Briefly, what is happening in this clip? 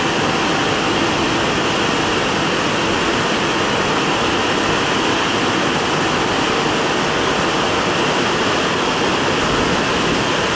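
Washtec gantry car wash working over a car, making a steady loud rushing noise with a faint machine hum beneath it.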